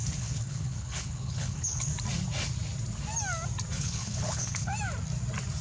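A macaque giving two short wavering cries, each rising and falling in pitch, the first a little past halfway through and the second about a second and a half later, over a steady low rumble.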